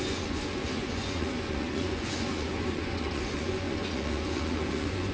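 2,000-watt laser cutting machine running, a loud, steady mechanical noise with a low hum.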